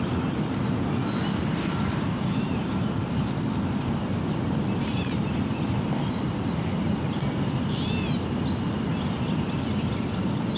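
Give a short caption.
Steady low hum of distant city traffic, with a few short bird chirps scattered through it.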